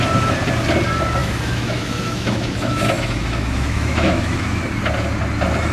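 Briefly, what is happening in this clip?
Diesel engine of heavy construction equipment running and working under changing load.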